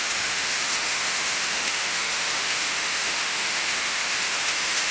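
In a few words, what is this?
rain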